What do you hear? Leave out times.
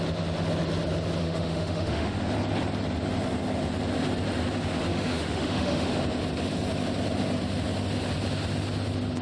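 Engines of nori fishing boats running steadily as the boats pass at speed.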